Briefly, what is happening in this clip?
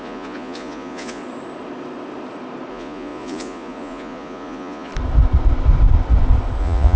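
Portable induction cooktop humming steadily with its cooling fan, with a few light clicks and taps.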